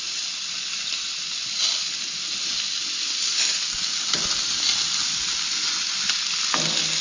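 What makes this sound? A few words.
steak sizzling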